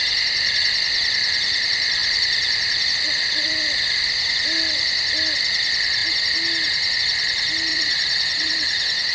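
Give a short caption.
A steady, shrill chorus of night insects, with an owl hooting.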